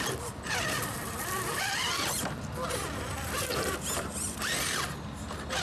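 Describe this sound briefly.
Traxxas TRX-4 radio-controlled rock crawler's electric motor and geared drivetrain whining at crawling speed as it climbs over boulders, with many clicks and knocks of tyres and chassis on the rocks.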